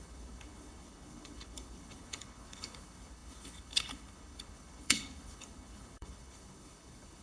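Small plastic clicks and taps as a toy pickup's plastic seat piece is pressed onto its plastic chassis, with two sharper clicks about four and five seconds in, over a faint low hum.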